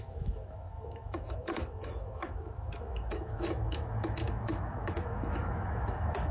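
Irregular small clicks and ticks of a hex key and fingers working the screws and metal scope rings of an air-rifle scope mount, a few sharper clicks among them.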